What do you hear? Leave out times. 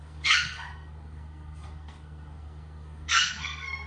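Yorkshire Terrier puppy giving short, high yips and whimpers.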